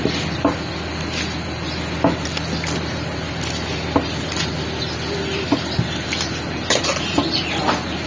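Scattered light clicks and taps of hands working shredded meat in a metal bowl and dropping it into a large aluminium cooking pot of halim, over a faint steady low hum.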